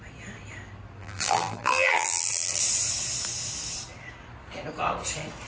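A toy dart blaster being fired: two sharp snaps about half a second apart, followed by a high hiss lasting about two seconds.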